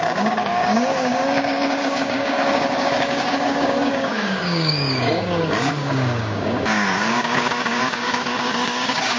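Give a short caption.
Drag-racing car engines revving hard.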